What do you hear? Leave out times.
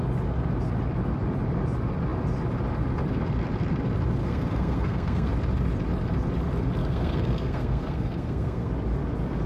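Automatic car wash heard from inside the car's cabin: a steady, dense rumble of water jets, foam applicators and wash machinery working over the body and windshield.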